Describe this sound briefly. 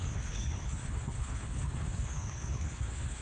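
Outdoor ambience.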